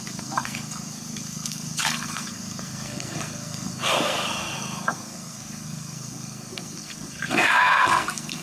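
Water splashing and dripping around a large fish held at the surface and lifted out by a lip grip, with the loudest splash about seven and a half seconds in. A low steady hum runs underneath.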